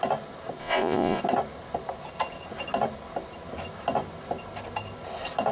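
Crank linkage and flywheel of a homemade model Stirling engine giving irregular single clicks and knocks as it is turned over by hand. The engine is not catching and running on its own.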